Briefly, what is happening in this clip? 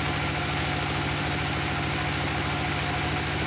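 Band sawmill running steadily with a constant machine hum, its blade cutting lengthwise through a young teak log.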